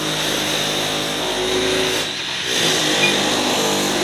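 Construction-site machinery running steadily: a loud mechanical drone with several steady tones over a dense hiss.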